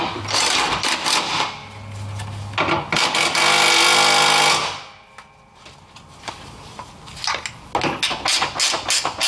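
A cordless power driver tightens the radiator support screws: short rattling bursts, then a steady run of about a second and a half a little past the middle, with a quick series of sharp clicks near the end.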